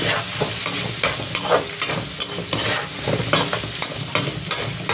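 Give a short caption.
Shallots and drumstick pieces sizzling steadily in hot coconut oil in a kadai while they are stirred, with quick clicks and scrapes of a spatula against the pan.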